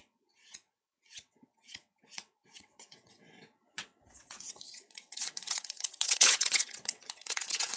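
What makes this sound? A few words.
foil wrapper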